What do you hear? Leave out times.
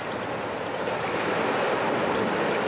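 Small surf washing steadily on a sandy beach.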